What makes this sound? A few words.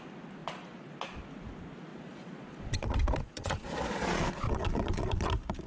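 branches snapping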